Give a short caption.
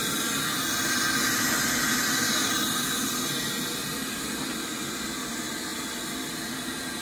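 Northtech CFS-18R upcut cut-off saw running, its belt-driven 10 HP motor and 18-inch blade giving a steady whirring hum with a hiss.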